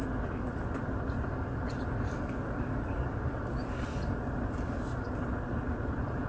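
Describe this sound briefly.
Steady low rumble of a car running, heard inside the cabin, with a few faint clicks as a man chews a mouthful of burger.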